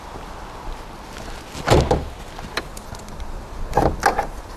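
Clicks and a dull knock from a Mk4 VW Golf's bonnet being released and lifted: one dull knock about two seconds in, then a few sharp clicks near the end.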